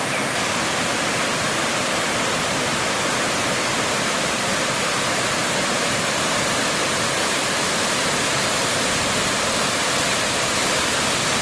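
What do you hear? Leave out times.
Steady rush of stream water spilling over the low rock ledges of a tiered cascade waterfall, a full, even sound of falling and churning water.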